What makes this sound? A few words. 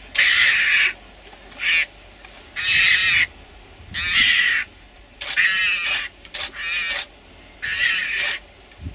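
mongoose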